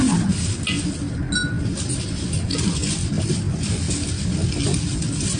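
Light clinks of a glass vase and rustling of flower stems and leaves as hands push a bunch of chrysanthemums down into it, with a sharp knock right at the start.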